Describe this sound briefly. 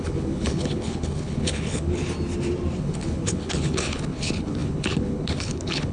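Soft air-dry clay being poked and pressed with a plastic ball-tipped sculpting tool in a clear tub.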